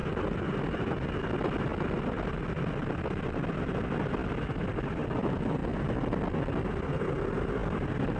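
Steady engine and propeller noise of a small single-engine plane, mixed with air rushing past the open jump door, heard from inside the cabin in flight.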